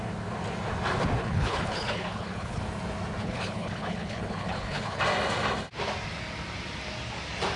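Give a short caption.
Hydraulic excavator's diesel engine running under load, with debris crunching, clattering and crashing down as its grapple tears into the building's walls and roof.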